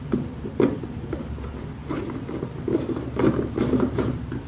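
A candle-shaped light bulb being screwed by hand into the socket of a 3D-printed plastic lamp: irregular crunchy clicks and scrapes from the threads and plastic, sparse at first, then coming thick and fast.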